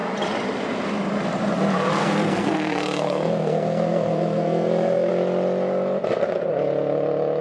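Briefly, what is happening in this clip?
Subaru Impreza GT Turbo rally car's turbocharged flat-four engine under hard acceleration as it passes close by, with a rush of noise as it goes past.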